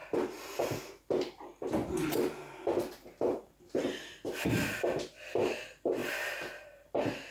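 A woman breathing hard in quick, rhythmic breaths, about two a second, from the exertion of a high-intensity workout, with a soft thud about four and a half seconds in.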